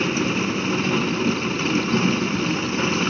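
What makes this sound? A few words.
tractor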